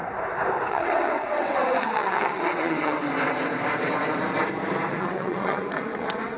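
Low-flying aircraft passing overhead: a loud rushing drone that swells about half a second in, its pitch falling as it goes by, then easing off slightly near the end.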